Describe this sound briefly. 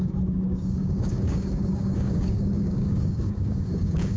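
Tram running along the street, heard from inside the car.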